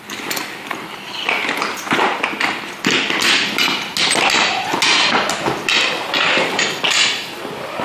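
Irregular knocks, clanks and rattles of a firefighter's boots, air-pack gear and fire-hose couplings on a concrete floor as the hose is carried and dragged, growing louder about a second in.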